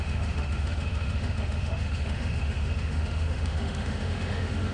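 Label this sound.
race car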